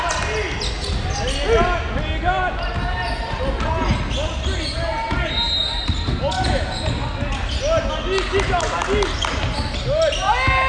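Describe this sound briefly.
Indoor basketball game echoing in a large hall: a basketball bouncing on the hardwood court.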